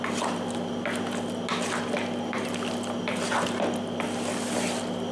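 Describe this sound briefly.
Chicken wings being stirred through a wet flour coating in a plastic bowl: soft stirring noise with irregular small clicks of the utensil against the bowl. A steady faint hum runs underneath.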